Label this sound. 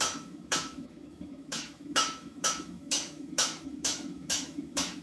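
hammer on anvil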